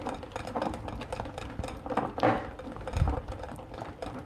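Wire whisk beating a thick flour batter in a glass bowl: rapid, fairly faint clicking and scraping of the wires against the glass, with one louder knock about halfway through.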